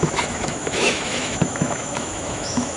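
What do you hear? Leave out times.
Rainforest insects droning steadily at a high pitch.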